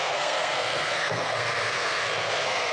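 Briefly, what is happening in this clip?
Beef stir-fry sizzling in a hot frying pan just after the sauce and vegetables have gone in: a loud, steady hiss of boiling sauce and steam.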